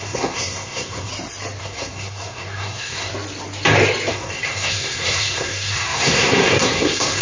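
A slotted metal spatula scrapes and stirs gongura leaves in a metal kadai as they are sautéed slowly on low heat without water. There are two louder clanks of the spatula against the pan, one about halfway through and one near the end, over a steady low hum.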